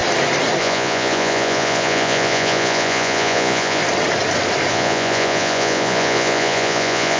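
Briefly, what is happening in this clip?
Steady rain falling, an even dense patter that holds one level throughout.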